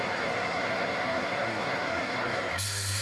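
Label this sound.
lathe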